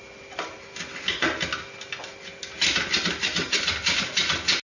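Raw green mango being sliced on a hand-held chip slicer over a stainless steel plate: a few separate scraping strokes, then from about three seconds in a quick run of strokes, about five a second, with slices dropping onto the plate. The sound cuts off abruptly near the end, over a faint steady hum.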